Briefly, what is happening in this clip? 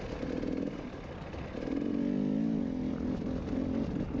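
KTM 300 XC-W two-stroke enduro motorcycle engine, revving up and easing off again and again as the bike is ridden along a dirt trail.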